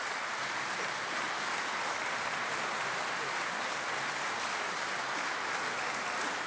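Audience applauding steadily, the dense clapping of a full hall.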